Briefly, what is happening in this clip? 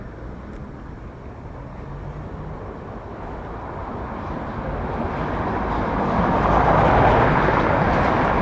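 Street traffic noise.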